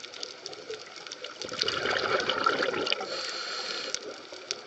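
Water noise heard underwater, with scattered sharp clicks; about one and a half seconds in it swells into a louder rushing for over a second, then eases back.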